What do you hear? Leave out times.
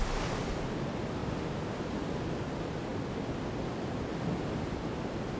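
Ocean waves.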